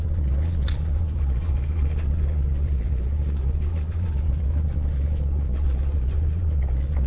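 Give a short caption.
A fishing boat's engine running steadily, a low, even drone with no change in pitch or level.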